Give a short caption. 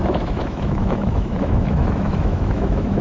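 Wind buffeting the microphone.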